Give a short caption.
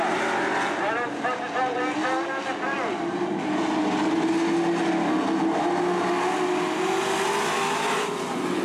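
A pack of IMCA dirt-track race trucks running hard around a dirt oval, several engines at once, their pitches rising and falling as they accelerate and ease off through the turns.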